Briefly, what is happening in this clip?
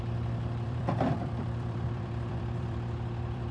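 Autocar WXLL garbage truck's engine idling steadily at the rear of its McNeilus rear-loader body.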